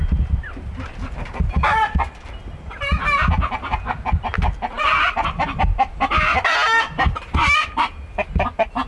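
Chickens cackling and squawking loudly, many short wavering calls overlapping one another, over a low rumbling with scattered thumps.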